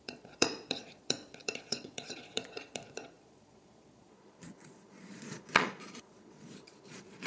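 A metal spoon clinks and scrapes against a small ceramic dish in a quick run of ringing taps, stirring a thick mayonnaise and mustard sauce. After a pause a chef's knife slices through a tomato, with two sharp knocks of the blade on a bamboo cutting board.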